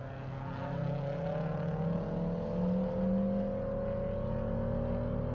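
Car engines on a race track, running hard with their note climbing steadily in pitch as they accelerate away through a corner, over a low rumble.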